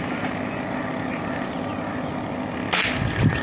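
Air rifle fired once: a single sharp crack about two and a half seconds in, followed about half a second later by a duller thump.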